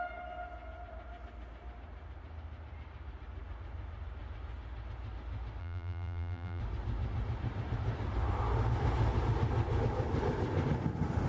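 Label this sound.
freight train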